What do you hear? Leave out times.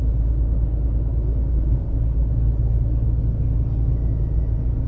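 Steady low rumble of a double-decker city bus under way, its engine and road noise heard from inside the cabin.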